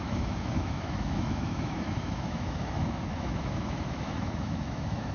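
Flamethrower firing a continuous jet of flame: a loud, steady rushing noise that cuts off suddenly near the end.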